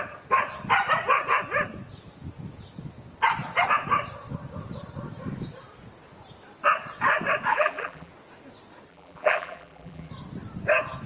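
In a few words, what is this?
dog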